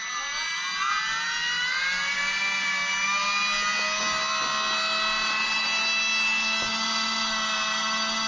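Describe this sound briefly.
Cordless rotary tool with a cutoff wheel spinning up and running free with a steady whine.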